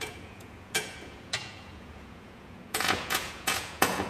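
Welding rod arcing against a steel wire grid, powered by a homemade salt-water welding machine: a few sharp isolated cracks as the arc strikes, then a burst of loud crackling and popping from about three seconds in.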